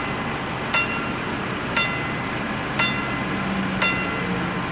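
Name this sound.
crossing bell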